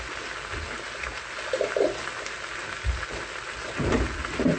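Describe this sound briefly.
Stir-fried sundae and cabbage sizzling steadily in a frying pan, with scattered knocks and clatters.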